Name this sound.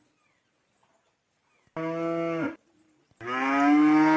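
bull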